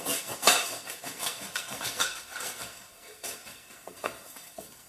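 Knife sawing through a crusty French baguette: a run of irregular crackling crunches from the crust, fading toward the end.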